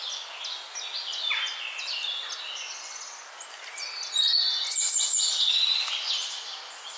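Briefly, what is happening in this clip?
Birdsong.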